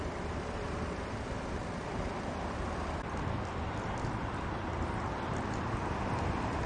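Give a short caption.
High-reach demolition excavator's diesel engine running steadily, a continuous low drone with no distinct crashes.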